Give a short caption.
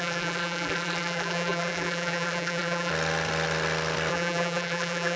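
Tractor diesel engine running hard at high, steady revs while hitched to another tractor, its black exhaust smoke showing it labouring under load.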